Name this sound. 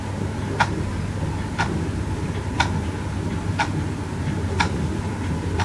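clock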